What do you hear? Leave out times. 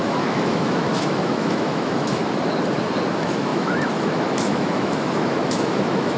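Ocean surf washing onto a sandy beach: a steady wash of noise.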